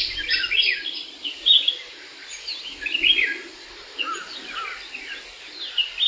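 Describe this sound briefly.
Several songbirds chirping and whistling.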